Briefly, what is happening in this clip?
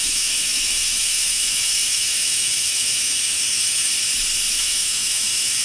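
Instant Pot electric pressure cooker venting steam through its opened pressure-release valve in a steady, even hiss: the pressure left after a natural release being let out before the lid comes off.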